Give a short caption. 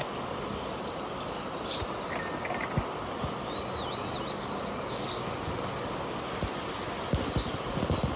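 A cat rubbing and bumping against the phone, giving a few sharp knocks and brushes.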